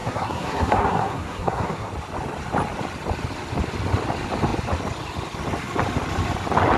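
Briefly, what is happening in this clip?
Motorbike running on the move, with continuous engine and road noise and some wind on the microphone.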